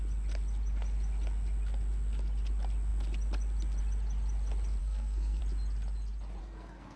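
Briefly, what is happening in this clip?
Rustling of a woven plastic sack and footsteps among corn plants, with scattered clicks and knocks.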